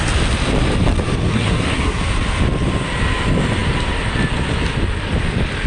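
Heavy wind rushing over the microphone while riding a Wowgo AT2 electric skateboard at speed. A faint high whine glides slowly down in pitch midway.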